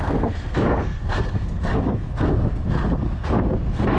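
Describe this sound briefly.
A horse cantering on a sand track.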